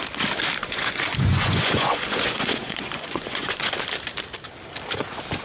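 Rustling and crunching of a jacket against rock, dry leaves and gritty ground as a person shuffles and squeezes into a low gap under a boulder. A run of small scrapes and clicks, with a heavier shuffle and a sharp knock about one and a half seconds in.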